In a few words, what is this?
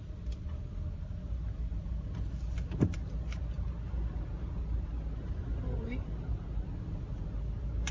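car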